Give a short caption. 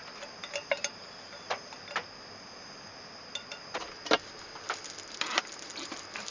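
Metal chopsticks clicking against a tin can while canned food is scooped out.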